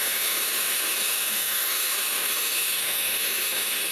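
Aerosol can of whipped cream spraying, a steady hiss held through one long squirt.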